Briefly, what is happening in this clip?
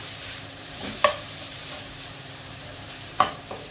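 Minced mutton and chopped onions sizzling steadily in a non-stick frying pan while a plastic spatula stirs and breaks up the mince.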